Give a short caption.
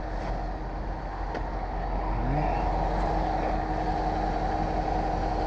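Road and wind noise from a 2000 Jaguar XJ8 on the move, picked up low on the body near the tyres: a steady rush and rumble over asphalt.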